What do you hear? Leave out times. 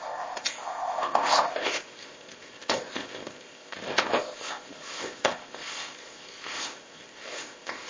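Raw chicken wings and tenders being shaken in flour inside a lidded plastic bowl.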